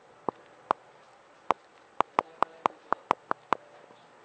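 Shih Tzu chewing a Pedigree Dentastix dental stick: about a dozen sharp crunches as its teeth bite into the chew, irregular and coming quickest in the middle.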